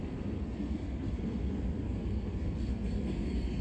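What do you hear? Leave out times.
Norfolk Southern freight train's tank cars and gondola rolling past.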